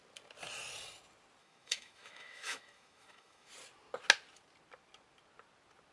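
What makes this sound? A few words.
craft knife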